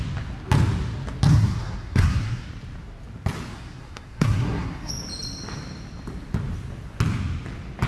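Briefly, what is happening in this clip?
Basketball bouncing on a hardwood gym floor, echoing in the hall.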